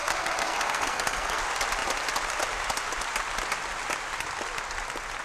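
Large audience applauding, dense clapping that eases slightly near the end.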